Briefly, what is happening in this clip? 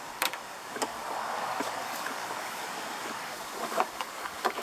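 Car wiring harness being pulled out of the engine bay by hand: plastic connectors and taped wires clicking and knocking against the bodywork.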